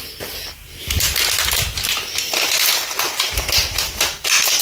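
Small clear plastic bag of calcium tablets crinkling and rustling as a hand rummages in it. The crackling starts about a second in and goes on in irregular bursts.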